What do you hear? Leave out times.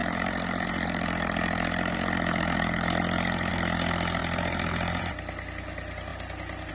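Massey Ferguson tractor's diesel engine working hard.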